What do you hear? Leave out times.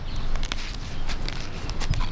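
An animal biting and chewing a fresh raw radish, with many short, sharp crunches.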